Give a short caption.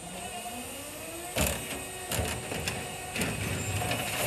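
Electric side-loader garbage truck's automated arm lifting and tipping a wheelie bin.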